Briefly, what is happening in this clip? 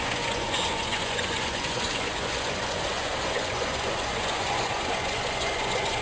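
G-scale garden-railroad train running on outdoor track: a steady rushing hiss with a faint wavering whine.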